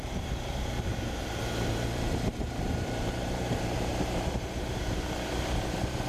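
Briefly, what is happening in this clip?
Motorcycle being ridden at road speed: a continuous rush of wind noise over the engine's steady drone.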